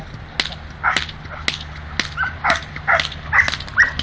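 Dog barking in about ten sharp barks, roughly two a second, at a bite-sleeve decoy during protection training.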